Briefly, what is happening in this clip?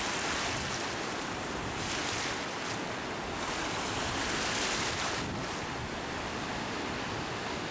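Ocean surf breaking and washing up on the beach, a steady rushing noise, with wind buffeting the microphone.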